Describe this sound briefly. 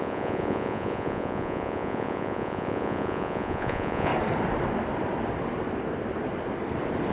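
Steady rushing of a fast mountain river running over rocks and riffles.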